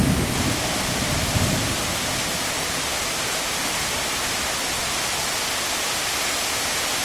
thunder noise 002
single thunder burst with light rain
field-recording, weather, rain, nature, thunder, outdoor